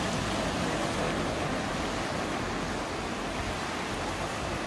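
Ocean surf breaking and washing up the beach in shallow water, a steady wash of noise.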